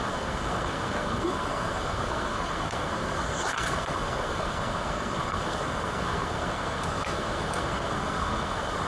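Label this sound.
ambient noise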